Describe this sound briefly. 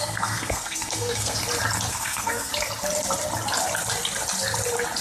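Thick snakehead fish curry simmering in a karahi, the gravy bubbling with a continuous patter of small irregular pops.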